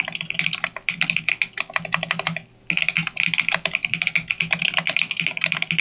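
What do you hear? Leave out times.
Fast typing on a small mechanical keyboard.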